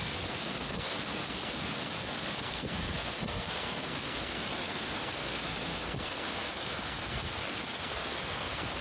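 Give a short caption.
Heavy tropical rain pouring steadily onto pavement and a flooded street, a dense even hiss.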